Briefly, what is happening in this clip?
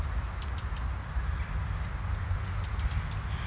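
Birds calling outdoors.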